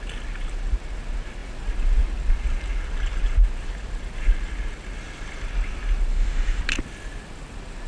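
Shallow river water gurgling and splashing as a hooked steelhead is brought in against the grassy bank, with low rumbles of wind on the microphone. A sharp click comes about seven seconds in.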